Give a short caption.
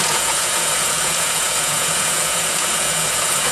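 MOD-t 3D printer printing: its motors drive the print bed back and forth under the extruder, giving a quiet, steady mechanical hum whose low tones shift as the moves change.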